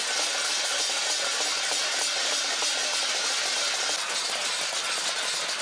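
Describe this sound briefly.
Many steel plates beaten with spoons and sticks at once, a loud, continuous metallic clatter in which no single beat stands out: plate-banging as a hunger protest.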